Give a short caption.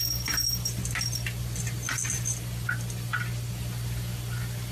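Small bell on a cat's collar jingling faintly off and on, mixed with light taps as the cat paws at a closet door.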